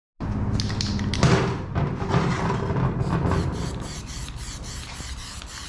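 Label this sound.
spray paint can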